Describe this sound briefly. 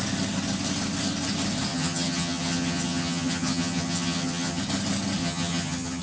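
Chrysler 426 Hemi V8 on an engine run stand, running at a loud, lumpy idle just after a cold start, its twin four-barrel carburetors worked by hand.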